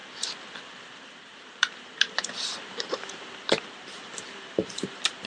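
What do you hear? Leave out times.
A sheet of paper being folded and creased by hand on a tabletop.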